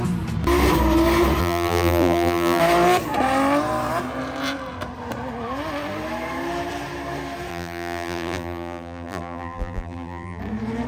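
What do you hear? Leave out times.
Drift car engines revving hard, the pitch swinging up and down as the cars slide.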